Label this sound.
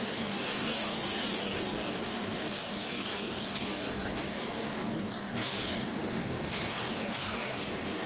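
blow molding machine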